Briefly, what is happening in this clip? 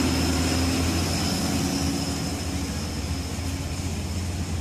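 Heavy diesel trucks and cars climbing a steep hairpin road, their engines running under load with a deep, steady drone. A vehicle horn toots.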